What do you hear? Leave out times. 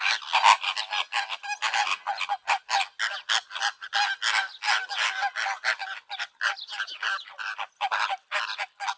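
A colony of greater flamingos calling: a dense, continuous chorus of many short, overlapping calls.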